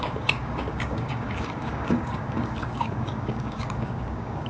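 A person chewing crunchy food close to the microphone: a run of small, irregular mouth clicks and soft crunches, the sharpest right at the start and about half a second in.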